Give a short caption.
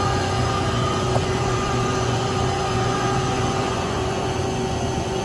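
Steady machine hum with a few constant whining tones over a low rumble, from a powered-up Mazak Smart 350 CNC turning center idling.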